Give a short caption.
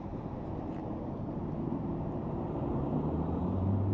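Highway traffic with big rigs passing.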